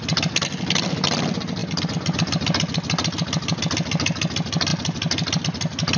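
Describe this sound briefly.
A V-twin bobber motorcycle with wrapped exhaust pipes running loud, revved up a few times.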